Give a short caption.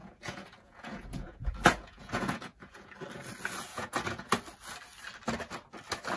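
Plastic blister packs of model railroad track being handled and pried open from their cardboard backing: irregular crinkling, crackling and clicks.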